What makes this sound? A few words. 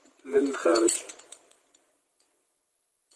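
pistol parts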